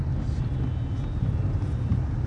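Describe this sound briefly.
Steady low rumble of a moving car heard from inside the cabin: engine and road noise, with a couple of brief clicks.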